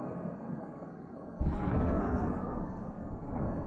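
An explosion: a sudden boom about one and a half seconds in that rumbles and fades over the next two seconds, with a smaller swell of rumble near the end, over a steady low background rumble.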